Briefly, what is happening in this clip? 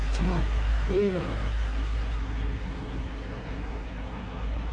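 Road traffic passing.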